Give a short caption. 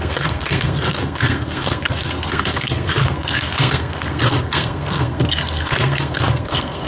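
Hands pressing and stretching glossy clear orange slime, giving scattered sticky clicks and pops.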